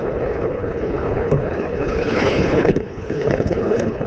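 Ice skate blades scraping and carving on rink ice close to the goal, swelling into a louder hiss of scraping about two seconds in, over a steady hum. Several sharp clacks of hockey sticks and puck come in the last second or so.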